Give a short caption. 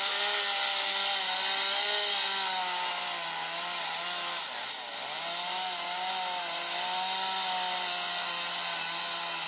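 Chainsaw running at high revs as it cuts into wood to carve a sculpture. The engine note dips and picks up again several times as the throttle eases off.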